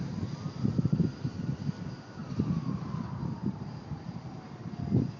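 Dodecacopter, a twelve-rotor electric multicopter, flying: its motors and propellers give a faint whine that slowly falls in pitch over several seconds, with a thin steady high tone, under gusty wind rumble on the microphone.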